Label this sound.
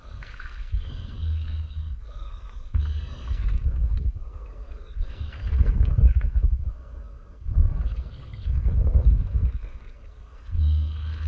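breathing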